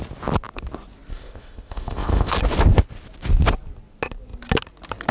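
Close handling noise: irregular knocks, scrapes and crackles, loudest in a cluster of heavy thumps between about two and four seconds in.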